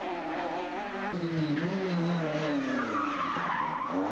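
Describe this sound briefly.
Two-litre rally kit cars racing flat out, their engines revving hard. The pitch repeatedly climbs and drops as they change gear and brake for corners, over a steady rush of tyre and road noise.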